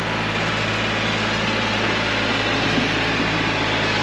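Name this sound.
tractor engine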